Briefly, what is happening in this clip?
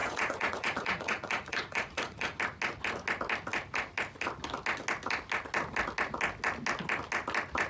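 Audience applauding.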